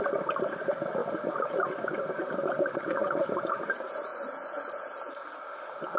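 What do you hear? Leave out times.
Underwater sound through a camera housing.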